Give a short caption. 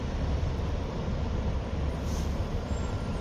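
Steady low rumble from an Amtrak passenger train standing at the station platform.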